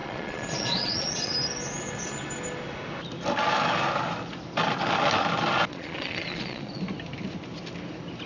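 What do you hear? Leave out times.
Birds chirping with rising, twittering calls, while a corrugated RV sewer hose is handled, giving two bursts of rustling and scraping.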